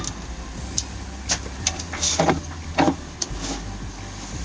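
Scattered clicks and knocks from handling test gear on a workbench, the loudest about two and a half and three seconds in, over a steady low hum.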